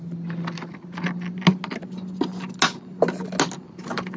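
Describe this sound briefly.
Irregular plastic clicks, knocks and rattles of a Honda Odyssey's engine air filter housing and filter being handled, and later of the glove box being opened to reach the cabin filter.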